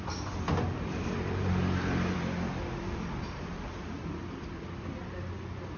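Background ambience of a small eatery: a steady low hum with a rumble that swells and fades about one and a half seconds in, a short knock just under half a second in, and faint voices.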